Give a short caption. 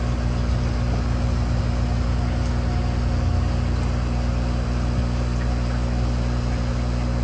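Aquarium pump and filtration running with a steady low hum, unchanging throughout.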